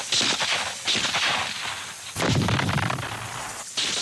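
Scattered gunshots, about five separate shots, each with a short echoing tail. The loudest comes about two and a half seconds in and is heavier than the rest.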